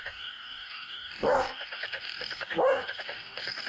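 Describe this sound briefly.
A dense chorus of animal calls: rapid croaking pulses and repeated rising chirps.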